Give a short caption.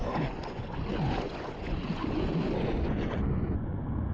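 Seawater rushing and splashing against a waterproof action camera on a surfboard, with wind buffeting the microphone.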